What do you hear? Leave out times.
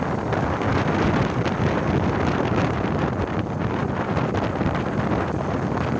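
Wind buffeting a phone's microphone as it is carried along a road in a moving vehicle: a steady, loud rush of noise with no clear engine note.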